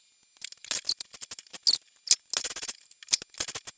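Ratchet wrench clicking in quick, irregular runs while tightening a threaded 1/2-inch pipe nipple into the top of a plastic sprinkler valve held in a vise.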